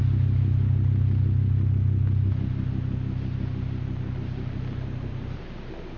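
A low, sustained droning chord with a fast, even flutter, loud at first, then dropping in level about two and a half seconds in and again near the end.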